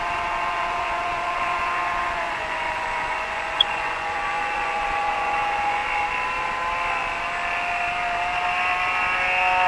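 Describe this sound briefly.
Electric motor and propeller of a 1.2 m radio-controlled P-51 Mustang model in flight.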